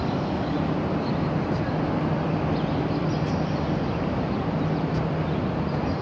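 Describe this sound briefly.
Steady outdoor background noise.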